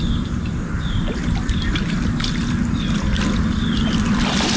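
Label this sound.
boat engine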